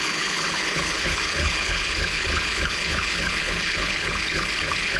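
Cordless drill running steadily, enlarging a cable hole in a bus's roof panel.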